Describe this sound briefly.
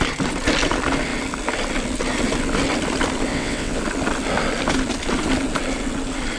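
Mountain bike being ridden on a dirt trail: a steady rush of tyre and wind noise, with frequent small clicks and rattles from the bike over the rough ground.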